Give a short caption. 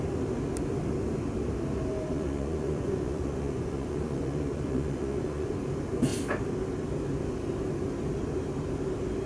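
Steady low running rumble heard inside the saloon of a Siemens Class 350 Desiro electric multiple unit as it slows along a station platform, with a faint whine falling in pitch.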